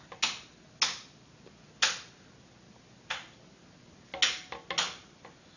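Plastic spoon tapping and knocking against a plastic plate while a small child scoops cake: about seven sharp, short clicks at uneven intervals, with a quick cluster of three or four a little after halfway.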